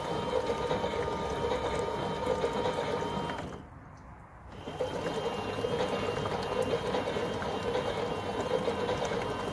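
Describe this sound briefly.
Toy front-loading washing machine running a wash cycle with water in the drum.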